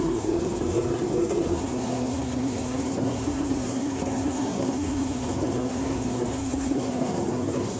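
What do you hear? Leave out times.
A single-engine propeller plane's engine and propeller running steadily in flight, heard from inside the cabin. It is an unbroken, even drone with a few strong steady hum tones.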